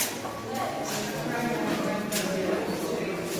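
Indistinct talk of several people inside a cave passage, with a few sharp clicks, like footsteps on stone, among it.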